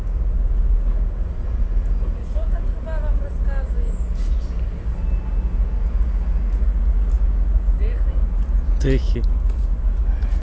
Pershotravnevyi district, Chernivtsi, Chernivets'ka oblast, Ukraine - At the edge of the city